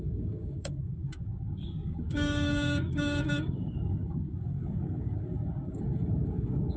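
Steady road-traffic and engine rumble. A vehicle horn gives two short toots in quick succession about two and a half seconds in.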